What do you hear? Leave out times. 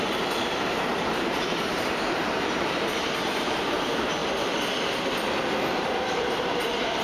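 Subway train running on the tracks through an underground station: a steady, loud rush of steel wheels on rail.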